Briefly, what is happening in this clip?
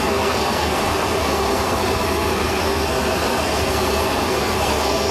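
Steady drone of an aircraft turbine running, an even humming whine that holds at one level with no breaks.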